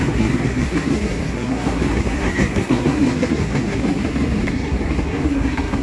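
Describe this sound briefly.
Freight cars of a CSX freight train rolling past close by: steel wheels running on the rails, loud and steady throughout.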